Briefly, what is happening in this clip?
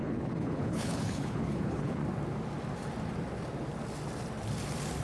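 Fishing boat's engine running steadily as a low hum.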